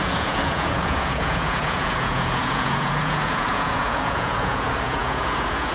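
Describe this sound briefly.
Road and rail vehicle noise.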